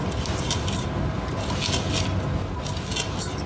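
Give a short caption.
Hand-turned T-handle screw auger boring into a timber beam.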